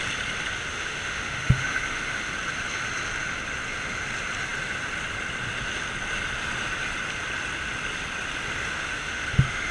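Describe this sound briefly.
Whitewater rapids rushing steadily around a kayak running down the river.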